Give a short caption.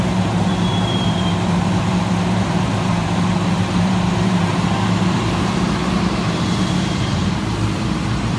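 Parked fire trucks' diesel engines running steadily, the engine note unchanging throughout.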